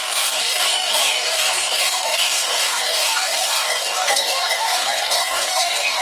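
Many cowbells jangling together without a break, shaken by people in shaggy fur devil (čert) costumes as they move.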